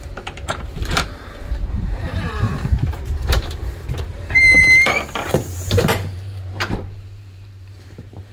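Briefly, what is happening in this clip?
A house front door being opened and gone through.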